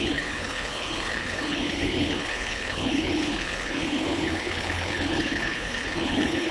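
Electric car polisher running with finishing polish on painted clear coat, its hum swelling and fading about once a second as it is worked across the panel. This is the finishing pass that takes out the swirl marks and fine scratches left by the cutting compound.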